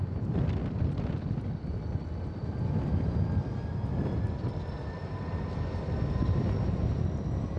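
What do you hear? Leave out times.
Wheeling & Lake Erie diesel-electric freight locomotives rumbling slowly past, with wind buffeting the microphone. A faint whine slowly rises in pitch.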